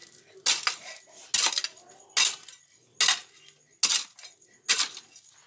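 Metal hoe blade chopping into stony, packed dirt to dig a hole: a sharp, clinking strike a little under once a second, about eight in all.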